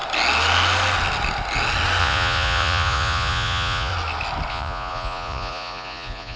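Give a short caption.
Bauer dual action polisher's electric motor switched on in three quick bursts, its whine climbing each time.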